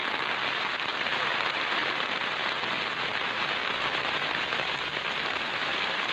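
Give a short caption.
Steady monsoon rain falling on wet ground and standing water, an even hiss that runs without a break.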